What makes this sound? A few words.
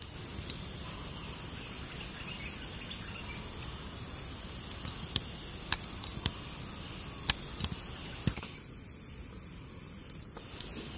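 insects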